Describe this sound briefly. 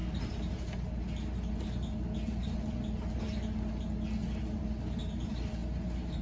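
Blue Bird Vision school bus under way, heard from inside the passenger cabin.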